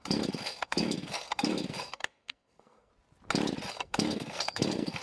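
Recoil pull-cord starter of a cheap off-brand gas chainsaw pulled hard again and again, about six pulls in two sets of three with a pause of about a second between. The engine cranks but does not catch, with the choke out and the throttle jammed part-open with a file.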